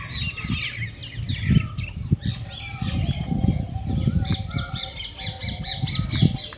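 Many birds chirping and calling together, with a quicker run of repeated calls in the second half.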